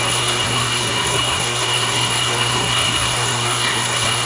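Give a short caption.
Metal lathe running with a boring bar taking a light cut, about ten thousandths, in a motor housing's bearing bore: a steady machine hum with a thin, constant high whine.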